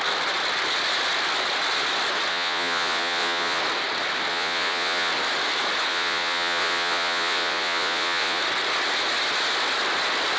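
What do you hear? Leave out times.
Ground-level fireworks burning in a dense, unbroken crackle and hiss, loud and steady, with no separate bangs standing out.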